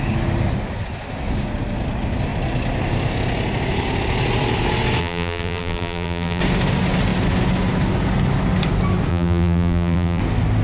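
Heavy diesel engine running steadily while a truck crane hoists a shipping container. A deeper hum sets in about halfway, and there are a few sharp clicks near the end.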